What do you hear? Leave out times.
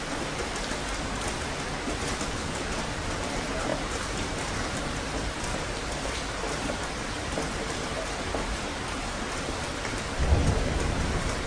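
Steady rain falling, with thunder.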